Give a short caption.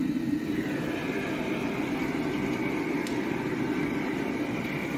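Steady roar of a commercial wok range's high-heat gas burner.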